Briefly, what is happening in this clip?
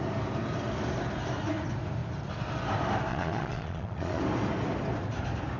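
GP15-1 diesel-electric locomotive with its EMD 12-cylinder 645 engine running steadily as it shoves a string of freight cars, a continuous low rumble.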